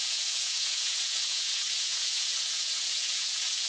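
Marinated chicken leg piece sizzling in hot oil in a wok, a steady even hiss.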